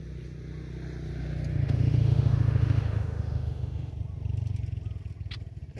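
An engine passing by: its low hum and rushing noise swell to their loudest about two to three seconds in, then fade, over a steady low drone. Two light clicks come near the end.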